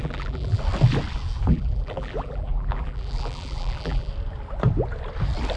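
Wind buffeting the microphone over water slapping against the hull of a small boat, with scattered knocks.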